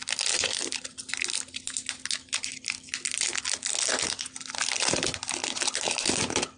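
Foil wrapper of a Pokémon trading-card booster pack crinkling and crackling irregularly as it is picked up and handled.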